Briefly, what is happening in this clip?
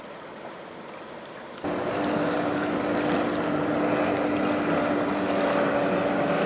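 Water lapping gently on a stony shore in small irregular splashes.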